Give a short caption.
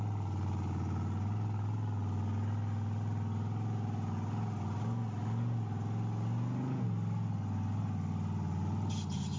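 A motor running steadily and revving.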